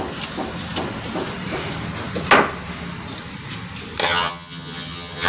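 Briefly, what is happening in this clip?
A metal spatula stirs and scrapes instant noodles and vegetables around a metal wok over a steady sizzle of frying.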